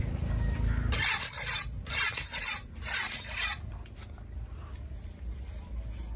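A large filleting knife rasping through a giant stingray's skin and flesh in several short strokes about half a second apart, between about a half and three and a half seconds in, over a low steady background rumble.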